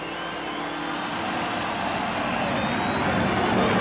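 Steady rushing noise of heavy rain over a huge outdoor crowd, slowly growing louder.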